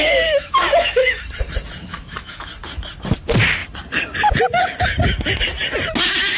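People laughing and exclaiming in short bursts, cutting off suddenly near the end.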